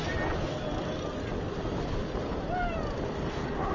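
Skyrush, an Intamin hyper coaster, with its train being hauled up the cable lift hill: a steady mechanical rumble with wind on the microphone.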